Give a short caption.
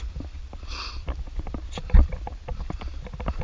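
Footsteps crunching irregularly over loose rocks and stones, with wind rumbling on the microphone.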